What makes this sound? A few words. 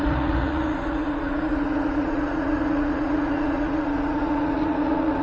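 electric motor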